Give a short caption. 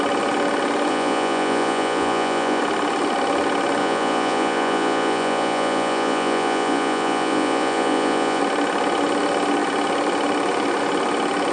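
Film projector running steadily, its motor and film transport making an even mechanical noise with no change across the scene cuts.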